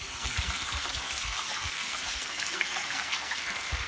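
Small shallow mountain stream trickling over stones: a steady hiss of running water, with a few faint low thumps.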